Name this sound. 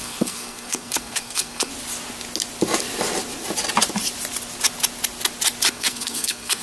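sponge dauber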